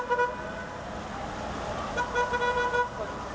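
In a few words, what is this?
car horn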